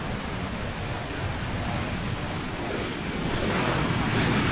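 Wind buffeting the microphone: a loud, continuous rushing noise that swells and hisses more about three and a half seconds in.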